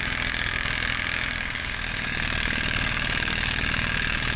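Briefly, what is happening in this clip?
Stuart Models 10V single-cylinder model steam engine running fast on compressed air: a rapid, steady exhaust beat under a strong hiss of escaping air.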